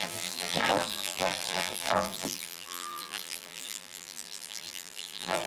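Water sloshing and splashing in a shallow plastic tray as it is scooped out, with two louder splashes about a second and one and a half seconds in, then quieter dribbling. It is the standing water being drained from a washing machine's filter opening.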